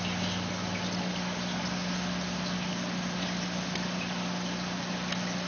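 A steady low hum with a few faint scattered ticks over it.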